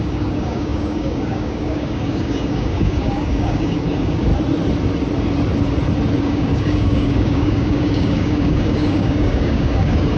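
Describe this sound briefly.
Mumbai suburban local train running, heard from on board at an open door: a continuous rumble of wheels on track under a steady hum, growing gradually louder.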